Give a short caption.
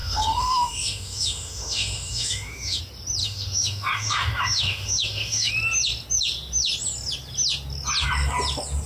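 Forest birds calling: a fast, even run of short high chirps that keeps going throughout, with a few lower calls now and then.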